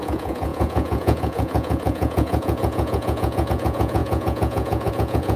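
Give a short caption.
Electric domestic sewing machine stitching steadily through a thick stack of quilted fabric and zipper binding, described right afterwards as a bit thick.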